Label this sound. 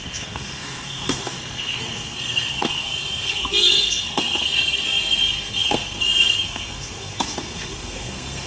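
tennis ball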